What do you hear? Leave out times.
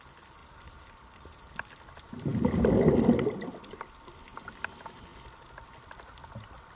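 Scuba diver's regulator breathing heard underwater.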